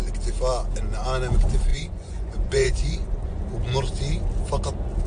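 Steady low rumble of a car heard from inside its cabin, with a woman's voice talking over it in short phrases.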